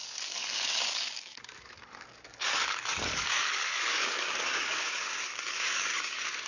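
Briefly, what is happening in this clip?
A mass of glass marbles and billiard balls rolling and clattering against one another down a pegboard chute and tumbling into a glass tank of water and water beads.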